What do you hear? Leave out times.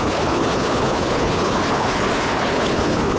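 Ocean surf washing up the beach: a steady rush of breaking waves and foam.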